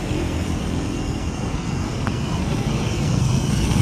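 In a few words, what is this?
motorcycle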